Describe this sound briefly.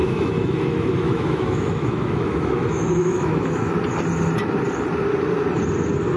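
Heavy diesel engines running steadily: a Daewoo wheeled excavator digging soil and loading it into a tractor trolley, with the tractor's engine running alongside.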